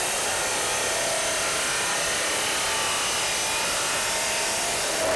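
OSAKA 2300 W abrasive cut-off saw grinding through steel box tubing, a loud steady grinding hiss as the spinning cut-off wheel is pressed into the metal. Near the end the wheel is lifted out of the cut.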